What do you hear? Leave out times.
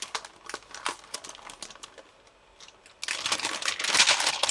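Clear plastic bag crinkling as hands handle it and pull it open.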